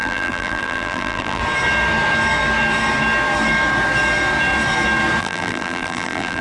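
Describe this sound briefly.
Locomotive horn sounding a chord in three long blasts.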